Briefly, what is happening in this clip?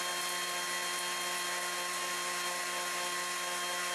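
Thermomix TM31 food processor running at top speed (speed 10), its blade grinding frozen Toffifee sweets to a powder.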